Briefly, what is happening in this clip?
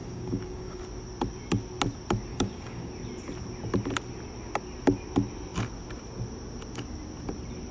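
Steady high chirring of insects.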